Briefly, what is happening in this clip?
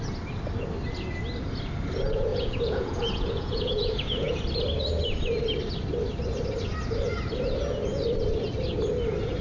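Outdoor birdsong: many small birds chirping and twittering.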